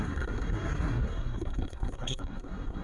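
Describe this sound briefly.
Motorcycle running at riding speed, its engine note under heavy wind rush on the rider's microphone.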